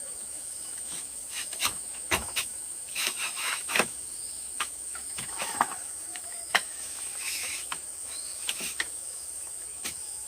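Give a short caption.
Scattered light knocks and taps of bamboo slats being handled over a steady high insect drone.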